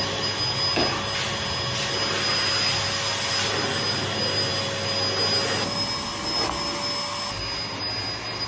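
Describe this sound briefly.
A steady whir from a household appliance's electric motor, with a faint constant high whine.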